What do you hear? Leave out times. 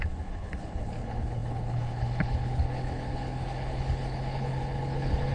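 Coach boat's outboard motor running steadily.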